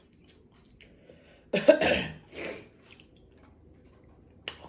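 A woman coughs twice, a loud cough about two seconds in followed by a weaker one, brought on by spicy buffalo wing sauce.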